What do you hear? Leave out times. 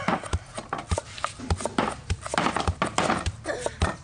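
Stone pestle pounding chopped herbs in a stone mortar with a steady rhythm of dull thuds, mixed with the sharper knocks of cleavers chopping on wooden chopping blocks.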